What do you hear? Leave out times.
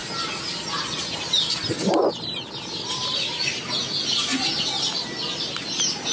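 Birds chirping steadily in the background.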